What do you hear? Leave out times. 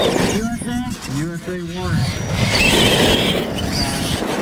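Radio-controlled Clod Buster-style monster trucks racing flat out over a dirt track: electric motors whining under full throttle with tyre and dirt noise.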